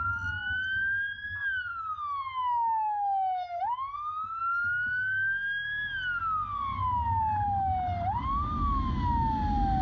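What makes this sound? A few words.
siren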